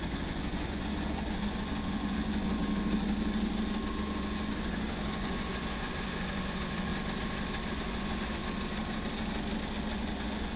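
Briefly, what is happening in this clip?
90-ton Chicago D&K press brake running idle with its drive motor on: a steady mechanical hum.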